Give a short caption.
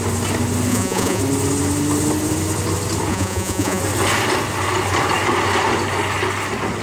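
Hyundai crawler excavator's diesel engine running steadily.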